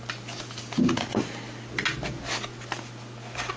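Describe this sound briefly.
Cardboard packaging of a Zippo lighter box being handled: a scatter of light taps, scrapes and clicks.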